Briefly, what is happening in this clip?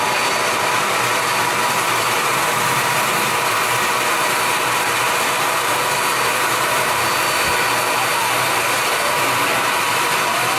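Steam hissing steadily and loudly from a standing 0-6-0 steam locomotive, a constant rushing sound with faint thin tones running through it.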